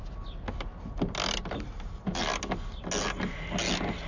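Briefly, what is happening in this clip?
Hand ratchet with a socket working fasteners.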